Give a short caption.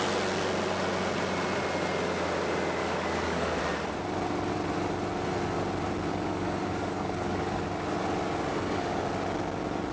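Hughes 269A piston helicopter in flight, heard from the cockpit: the steady drone of its piston engine and rotor.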